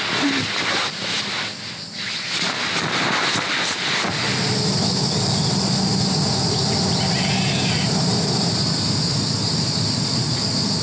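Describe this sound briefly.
Insects droning steadily in a high pitch.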